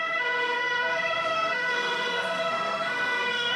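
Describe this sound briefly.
Sound module of a radio-controlled MAN fire-engine model playing a German two-tone fire-brigade siren ("tatütata") that alternates between two pitches.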